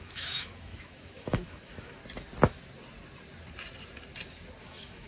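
Skil 4V cordless screwdriver's small motor whirring in two short bursts, tried out to check that it has charge. Then two sharp knocks as the tool is handled, the second one louder.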